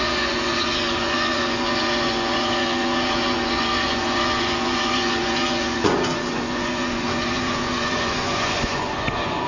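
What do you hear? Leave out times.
Peerless vertical band saw running, a steady machine hum with several held tones.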